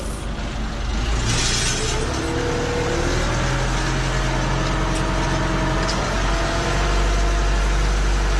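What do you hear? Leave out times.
Massey Ferguson 590's Perkins four-cylinder diesel engine running under load, heard from inside the tractor cab.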